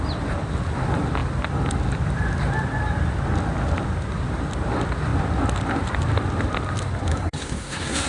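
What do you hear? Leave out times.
Rural field ambience: small birds chirping in short calls over a steady low rumble.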